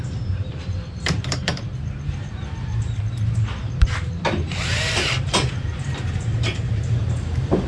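Cordless drill briefly run to drive screws that fasten concealed cabinet hinges to a plywood door panel. The motor's pitch rises and falls in a short burst about halfway through. Before it come a few sharp clicks of the metal hinges being handled, all over a steady low hum.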